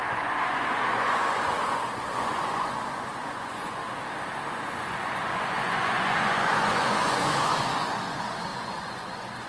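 Street traffic: two cars pass one after the other, each swelling and fading, the first about half a second in and the second around six and a half seconds in.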